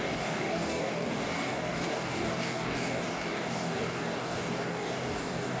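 A tall ship's engine runs with a steady low drone as the ship motors slowly past, over a constant hiss.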